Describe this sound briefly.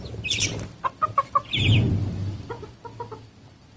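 Roosters clucking in short bursts of calls while feeding.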